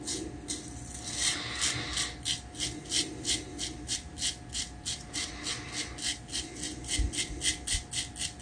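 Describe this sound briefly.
Double-edge safety razor scraping stubble through lather on the neck in faint, short strokes.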